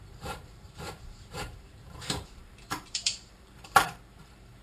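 Manual hand-crank can opener cutting around the rim of a small tin can of tomato paste, a short rasping click with each turn about every half second, then one sharper, louder click about four seconds in.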